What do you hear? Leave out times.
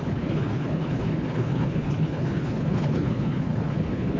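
Running noise of a JR Central KiHa 75 diesel railcar heard inside the passenger cabin: a steady low diesel engine drone mixed with wheel and rail rumble.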